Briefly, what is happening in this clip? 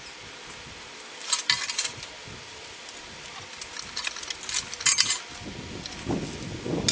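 Short bursts of metallic clicking and clinking, four or so, from hand tools and parts being worked on a bare cast LS V8 engine block on its stand.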